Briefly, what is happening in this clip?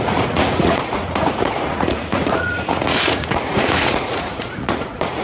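Aerial fireworks going off: an irregular run of sharp bangs and cracks.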